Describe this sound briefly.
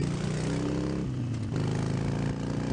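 Harley-Davidson Sportster 72's air-cooled 1200 cc V-twin engine running while under way.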